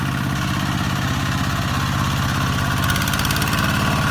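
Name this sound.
tractor engine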